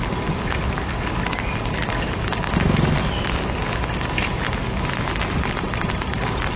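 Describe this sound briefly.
Outdoor backyard ambience.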